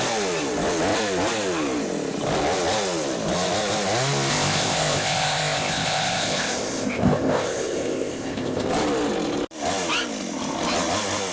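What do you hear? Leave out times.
Two-stroke Stihl chainsaw being pull-started: several short sputtering bursts.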